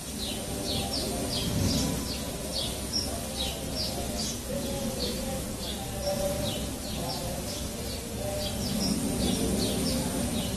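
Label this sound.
birds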